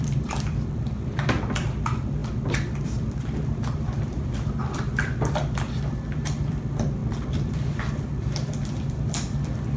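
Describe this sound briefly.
Homemade glue-and-saline slime being kneaded and squeezed by hand, giving faint, irregular sticky clicks and pops as food coloring is worked in.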